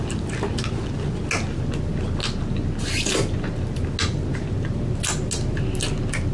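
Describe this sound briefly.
Close-up mouth sounds of a person eating nachos with her fingers.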